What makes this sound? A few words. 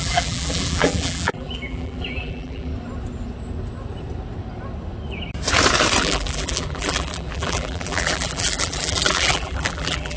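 frying pan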